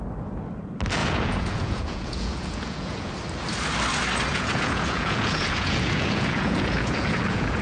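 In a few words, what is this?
building demolition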